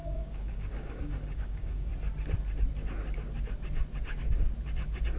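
A block of ready-made carp bait (Bondon and Pak Ikin) being grated on a small flat metal hand grater: a quick, rhythmic run of rasping scrapes, starting about half a second in.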